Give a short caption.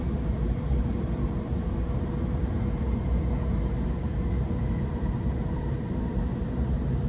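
Interior running noise of a Sydney Trains Waratah double-deck electric train at speed.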